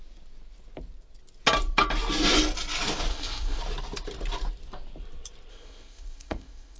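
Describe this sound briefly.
Long-handled metal ash scoop scraping ash and embers out of a small steel wood stove's firebox and tipping them into a metal bucket.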